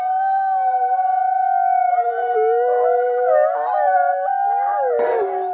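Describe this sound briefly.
Several wolves howling together in overlapping long howls.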